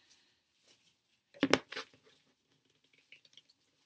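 Plastic clicks from the parts of a clamp-on phone holder being handled and twisted together, with a short cluster of sharper clicks about two seconds in.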